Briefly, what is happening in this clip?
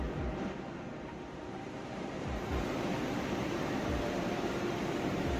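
Steady machinery noise of a basement plant room with pumps and tanks.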